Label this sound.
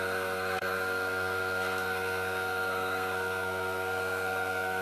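electric motor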